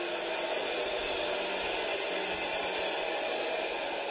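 A steady, loud rushing hiss, strongest in the high range, swelling slightly in the middle.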